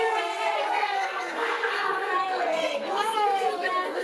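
Excited chatter of several women's voices talking and calling out over one another, with a few drawn-out, gliding calls.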